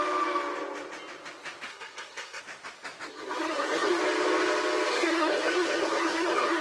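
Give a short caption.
Southern Railway 4501's Central of Georgia six-chime steam whistle blowing a series of long blasts with one short toot between them. Between blasts the rhythmic exhaust beats of the working steam locomotive can be heard.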